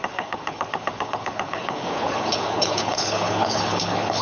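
Rapid, even chopping strokes, about six a second, typical of a metal spatula cutting roti on a flat griddle; they stop about two seconds in. A few scattered clinks follow over a low steady hum.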